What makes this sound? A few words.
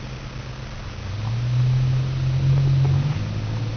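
hum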